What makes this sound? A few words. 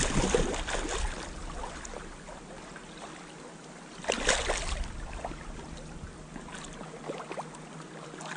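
water splashing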